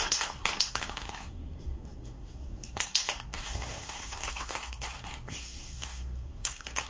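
Aerosol spray-paint can being shaken, its mixing ball rattling in a quick run of clicks for about two seconds, then a soft hiss of paint spraying for a few seconds, with a few more rattles near the end.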